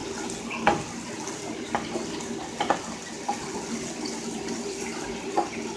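Chicken simmering in sauce in a cast-iron skillet, a faint steady bubbling and sizzling, while a wooden spoon stirs it and knocks against the pan several times, loudest about half a second in.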